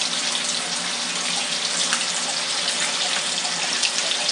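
Mangrove snapper fillets sizzling in oil in a frying pan: a steady hiss with scattered small pops, over a faint steady hum.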